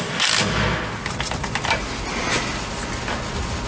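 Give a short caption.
Cordless power tool running in the bolts that fasten a driveshaft U-joint to its yoke.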